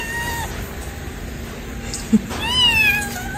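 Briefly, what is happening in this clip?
Young tabby kitten meowing: four high-pitched mews.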